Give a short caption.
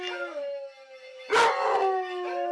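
Weimaraner howling in a run of about five long howls.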